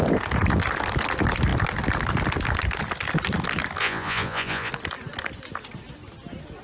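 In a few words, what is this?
applause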